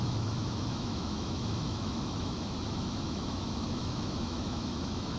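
Transmitter cooling fans running: a steady low hum and rush of moving air that does not change.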